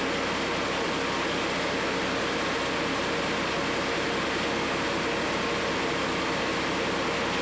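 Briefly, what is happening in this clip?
Small single-cylinder gasoline engine running steadily, driving the barrel drum wheels of an amphibious ATV's front drive section.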